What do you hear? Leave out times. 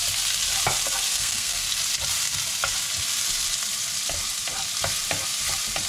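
Hot oil in a nonstick pan crackling with scattered pops as spices temper.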